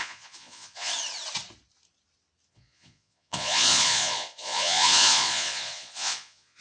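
Dorkel DRD-500-2 corded impact drill running as it bores into a wooden block: a short run about a second in, then two louder runs with a brief break between them. The motor pitch rises and falls during each run. The bit was never tightened in the chuck and slips, ending up stuck in the wood.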